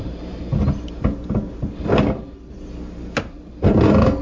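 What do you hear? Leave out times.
Large-jaw pliers gripping and turning the metal locknut ring of a basket sink strainer to tighten it, with irregular clicks and scraping of the jaws against the metal.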